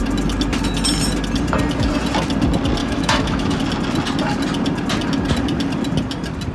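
Diesel injection pump test bench driving a Denso rotary fuel injection pump, a steady hum with fast, even ticking, while fuel is pumped through the lines to wash the pump. It dies down near the end.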